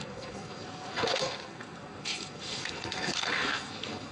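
A metal perforated ladle knocking and scraping against an aluminium pan as cooked rice is drained of its starchy water. There are a few sharp clinks, the loudest about a second in, over a steady background hiss.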